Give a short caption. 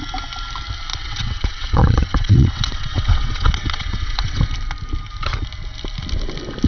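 Water gurgling and sloshing close to the microphone, with a constant low rumble and many scattered sharp clicks.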